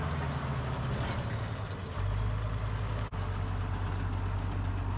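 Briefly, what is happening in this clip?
International 1256 diesel tractor running a New Holland 790 forage chopper in the field, a steady heavy engine drone.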